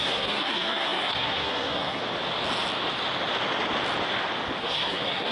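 Small surf breaking and washing up a sandy beach in a steady rush, with wind on the microphone.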